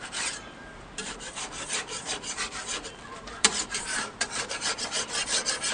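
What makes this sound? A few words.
spatula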